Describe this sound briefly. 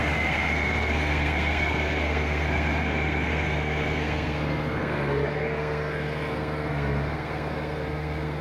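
JCB backhoe loader's diesel engine running steadily, slowly getting fainter over the stretch.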